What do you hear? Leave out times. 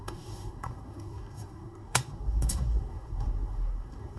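Scattered small clicks and taps of a hand tool and fingers on the opened tablet's internals, with a few dull bumps of handling, over a steady low room hum.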